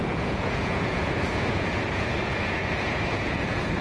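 Tokaido Shinkansen bullet train approaching through the tunnel, a loud, steady rushing roar with a hissing band in it. It starts abruptly.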